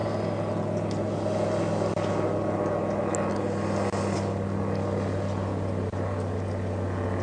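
Small Cessna propeller plane flying by, a steady engine drone that slowly fades toward the end.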